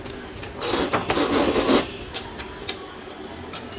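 Close-up eating noises at a table: a noisy rubbing, scraping sound lasting about a second, starting about a second in, then light clicks and small scrapes as a small egg is peeled by hand.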